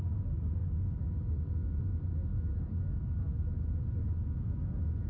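Cabin noise inside an Airbus A320-200 on final approach with the flaps out: a steady, loud, low rumble of airflow and engines, with a few faint steady whining tones above it.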